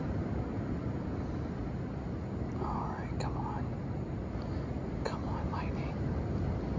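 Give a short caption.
A steady low rumbling outdoor noise with no distinct events.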